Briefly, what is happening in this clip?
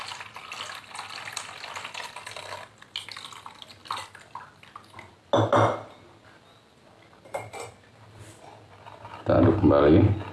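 Wire whisk stirring thin pumpkin and coconut-milk batter in a bowl, with faint swishing and clinking of the wires against the bowl.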